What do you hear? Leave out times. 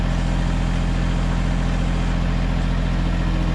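Mahindra 1626 compact tractor's diesel engine running steadily as the backhoe is worked.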